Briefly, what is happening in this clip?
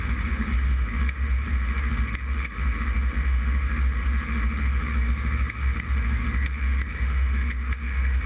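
Cessna 140 on skis taxiing over a snow-covered frozen lake: its propeller and four-cylinder air-cooled engine run steadily at low power. A loud, flickering low rumble of airflow on the microphone runs beneath.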